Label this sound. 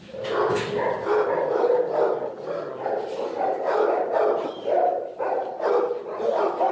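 dog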